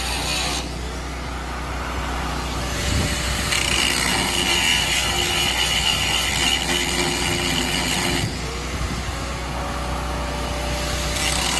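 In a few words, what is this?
welding arc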